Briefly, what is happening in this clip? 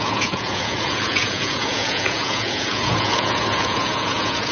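A Shark vacuum cleaner running, its hose nozzle sucking dust out through the collar of a Hetty vacuum's paper dust bag. The suction noise is steady.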